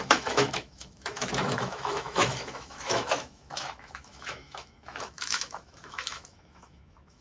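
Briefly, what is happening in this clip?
Irregular clattering and knocking of hard objects, with rustling in between.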